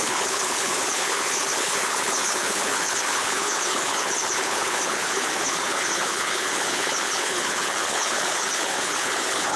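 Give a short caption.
Small waterfall and burn splashing over rock: a steady rushing of water.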